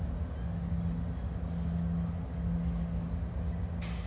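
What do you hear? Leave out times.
Diesel-hauled freight train passing: a steady low rumble of locomotive engine and wheels on rail.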